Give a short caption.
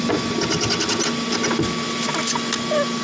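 Scattered small clicks and quick rattles of screws and hardware being handled while a pegboard is fitted to a door.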